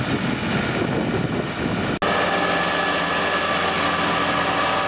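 Heavy trucks' diesel engines running as heavy-haul rigs move along the road. A brief dropout about two seconds in, after which the sound becomes a steady, many-toned engine drone.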